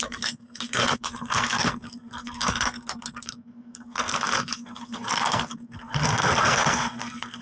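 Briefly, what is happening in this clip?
Plastic snack bag of glazed popcorn crinkling in the hands in repeated bursts as it is handled and opened.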